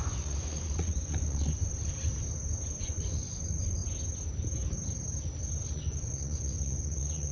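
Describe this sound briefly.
Steady high-pitched insect chorus, crickets trilling continuously, with a few short faint chirps in two brief clusters.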